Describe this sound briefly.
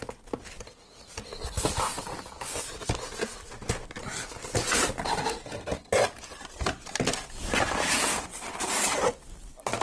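Cardboard packaging inserts being handled, folded and pushed back together by hand: irregular scraping, rustling and light knocks of card against card and against the desk.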